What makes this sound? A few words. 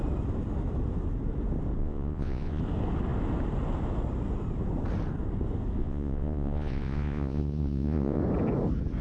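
wind noise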